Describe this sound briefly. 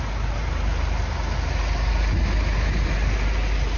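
City street traffic: motor vehicles driving past with a heavy low rumble.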